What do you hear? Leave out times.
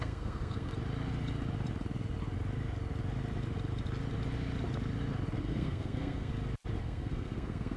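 Single-cylinder motorcycle engine running steadily while the bike is ridden.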